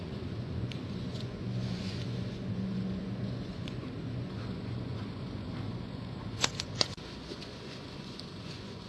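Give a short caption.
Indoor room ambience.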